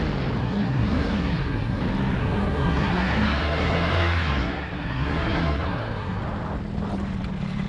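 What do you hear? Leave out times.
Paramotor engine running in flight, its pitch rising and falling again and again as the throttle changes.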